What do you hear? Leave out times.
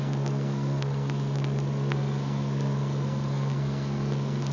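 Single-engine Cessna's piston engine and propeller droning steadily, heard from inside the cabin.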